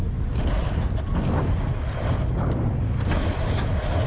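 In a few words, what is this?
wind noise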